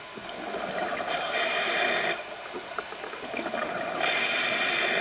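A scuba diver breathing through a regulator underwater, twice: each breath is a rush of noise lasting one to two seconds, with quieter pauses between.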